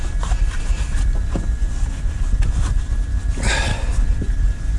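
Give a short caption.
Hand working inside a caravan toilet's plastic cassette bay: scattered light knocks and clicks of plastic.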